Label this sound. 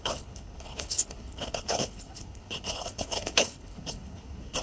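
vegetable peeler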